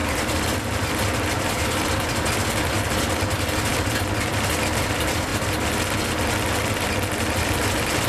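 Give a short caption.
A train running at steady speed, heard from inside its driver's cab: an even running noise with a strong low hum and a few steady tones that hold their pitch throughout.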